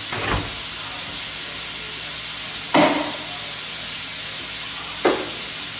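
Ground beef frying in butter in a pan on a gas burner, a steady faint sizzle. Three knocks off to the side, a dull thud early, the loudest sharp knock about two and a half seconds in, and a smaller one near the end.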